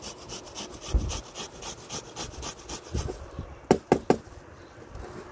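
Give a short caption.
Plastic bottle rolled back and forth by hand over a cloth sheet, used in place of a rolling pin.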